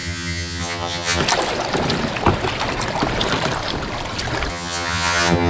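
Wind on the microphone and water lapping around a fishing kayak, with scattered small clicks and taps from a baitcasting rod and reel being worked. There is a sharper tap about two seconds in, and a loud low rumble near the end as hands grab the reel close to the microphone.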